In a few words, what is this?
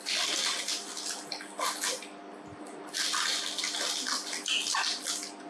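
snack packet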